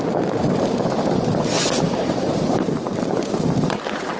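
Distant New Year fireworks: four sharp cracks about a second apart, the second led in by a short hiss, over a steady background of far-off crackling bangs.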